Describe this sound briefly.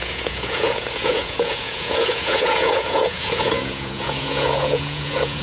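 Spice paste sizzling as it fries in oil in a large aluminium pot.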